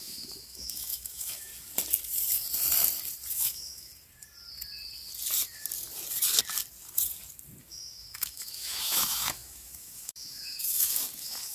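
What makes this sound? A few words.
dry leaves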